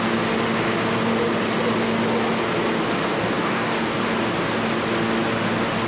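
R160B subway train standing at the platform with its doors open, its air-conditioning and auxiliary equipment running: a steady rushing hiss with a low, even electrical hum.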